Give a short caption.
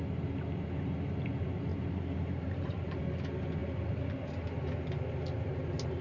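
Claas Arion 650 tractor's six-cylinder diesel engine running steadily, heard from inside the cab as a deep hum. A few sharp clicks are scattered through it.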